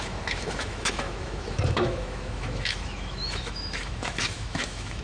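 Footsteps on a concrete floor and scattered knocks as a frame is handled, with one heavier thump about one and a half seconds in.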